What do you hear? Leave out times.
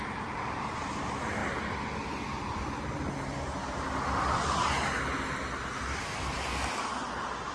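Road traffic going by.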